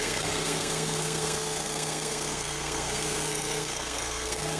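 Milwaukee Sawzall cordless reciprocating saw running steadily, its blade sawing through a rusted steel sway-bar end link whose nut is seized.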